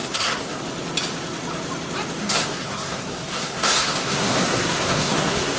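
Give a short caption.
A few sharp metal clanks from pry bars and steel plates as a heavy machine is levered along on skates.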